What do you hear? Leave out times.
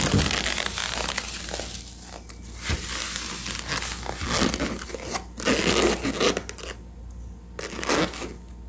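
Thin plastic carrier bag rustling and crinkling as hands pull it open around a foam takeout box.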